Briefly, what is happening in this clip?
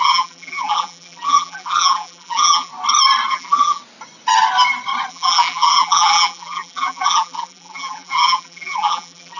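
Cranes calling, a run of short, loud honking calls.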